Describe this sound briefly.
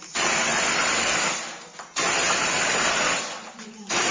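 Air-powered plaster hopper gun with a four-hole nozzle plate spraying plaster onto a wall.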